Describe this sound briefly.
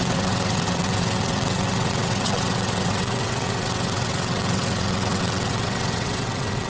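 Husqvarna Rider 419TxS AWD ride-on's engine running steadily under load while it drives the front-mounted snow blower throwing snow.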